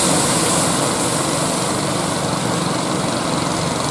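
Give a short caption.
Deck-mounted engines of a wooden outrigger fishing boat running steadily under power as it comes in through the waves, a continuous even hum.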